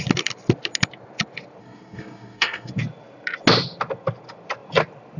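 Scattered sharp clicks and taps of plastic, with one louder knock about three and a half seconds in, from handling and turning over an opened laptop's plastic case during a power jack repair.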